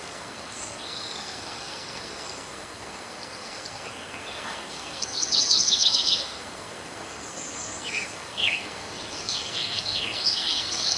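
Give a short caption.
Songbirds singing.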